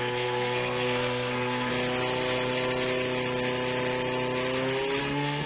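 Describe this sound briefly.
Portable fire pump's engine running hard and steady while it pumps water out to the hose lines.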